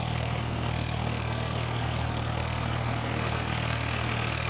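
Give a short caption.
Swaraj 855 FE tractor's three-cylinder diesel engine running steadily under load in third gear, pulling a working super seeder whose rotor churns the straw and soil of a paddy field.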